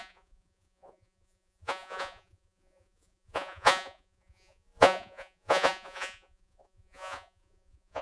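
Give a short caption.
Wooden PERTRA set pieces being set down and shifted on a wooden base board: a string of separate wood-on-wood knocks and clacks at irregular intervals.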